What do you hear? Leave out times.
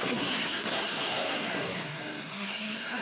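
Radio-controlled monster truck's electric motor and gears whining as it races down the track, over the steady noise of a large hall.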